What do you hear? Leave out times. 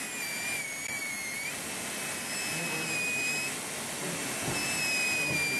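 High-speed air-turbine dental handpiece cutting a practice tooth with a bur, a steady high-pitched whine. Its pitch sags and recovers several times as the bur bears on the tooth under load.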